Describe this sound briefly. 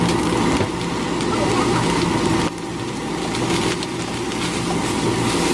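Seaweed stems sizzling in oil in a nonstick frying pan, stirred and tossed with a silicone spatula, later together with sliced onion and carrot.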